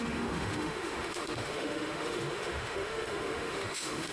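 Paper sandwich wrapper crinkling as a sub is handled: a few short, sharp crinkles, the loudest about four seconds in, over a low steady background.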